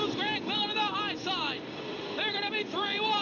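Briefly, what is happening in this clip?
Super late model stock cars racing on a paved oval, their V8 engines running at racing speed.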